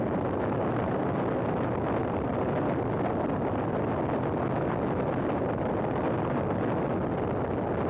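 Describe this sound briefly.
Steady wind noise on the microphone of a camera mounted outside an ultralight aircraft in cruising flight, with the aircraft's engine running underneath. The sound does not change throughout.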